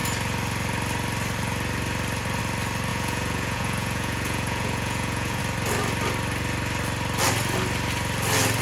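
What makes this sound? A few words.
wood chipper engine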